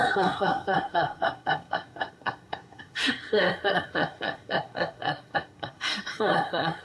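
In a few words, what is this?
laughter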